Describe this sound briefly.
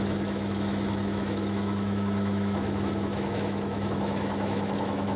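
A mill-drill running with a steady electric-motor hum while a drill bit is fed down into a steel workpiece clamped in its vise, with scraping cutting noise that comes and goes.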